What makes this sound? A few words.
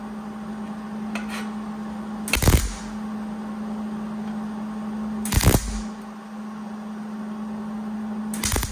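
welder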